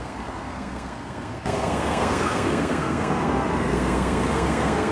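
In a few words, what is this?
street traffic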